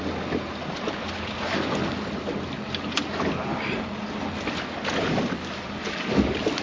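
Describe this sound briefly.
Wind buffeting the microphone and sea water washing around a small open fishing boat, with a steady low hum underneath.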